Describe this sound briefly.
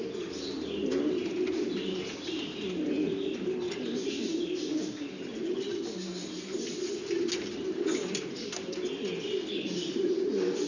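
Buchón gaditano pouter pigeons cooing without a break, deep rolling coos overlapping one another, with faint higher chirps and a few light clicks over the top.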